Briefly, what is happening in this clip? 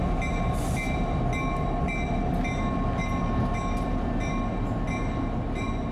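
Diesel-electric locomotive rolling past at close range with a heavy low engine rumble.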